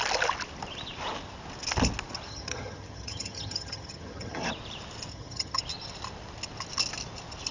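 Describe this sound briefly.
A small hooked striped bass splashing and thrashing at the surface beside a canoe, in scattered short bursts, with a few sharp knocks.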